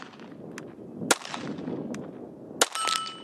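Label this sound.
pistol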